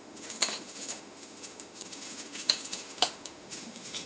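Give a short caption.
Kitchen handling sounds: light clicks and rustling as blueberries are taken from a plastic bag and dropped onto yogurt and banana in a plastic bowl.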